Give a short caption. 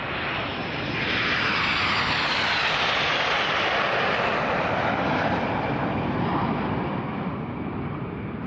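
A formation of Aermacchi MB-339 jet trainers flying past.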